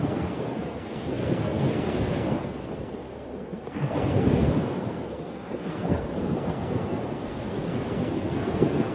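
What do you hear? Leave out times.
Heavy surf breaking and washing against a boulder seawall, with wind noise.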